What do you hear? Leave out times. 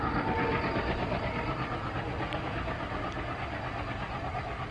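A departing train's rumble and wheel clatter, steady and slowly fading.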